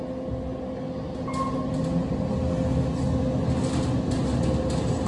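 KONE EcoDisc traction elevator car travelling, heard from inside the cab as a steady hum and rumble. A short bump comes right at the start, and two short beeps sound about a second in and near the end.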